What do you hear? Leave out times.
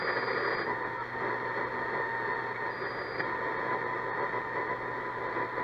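Speaker of a vintage Cariole six-band portable shortwave radio giving steady static with thin whistling tones between stations as the tuning dial is turned.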